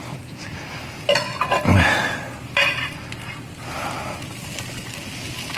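Light clinks and knocks of a metal pan and utensils against a plate as vegetables are spooned out, with one sharp clink nearly three seconds in.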